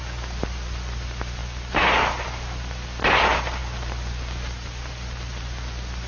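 Handgun shots fired from the prone position: a fainter report, then two louder shots a little over a second apart, each short with a brief tail. A steady low hum and hiss run underneath.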